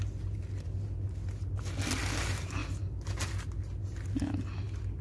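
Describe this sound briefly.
Handling noise from a new accelerator cable being moved over a plastic parts bag.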